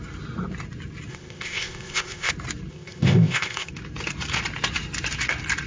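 Handling of a cardboard box of .223 brass cartridges as it is opened, with small clicks and light metallic clinks of the rounds. One loud thump comes about halfway through.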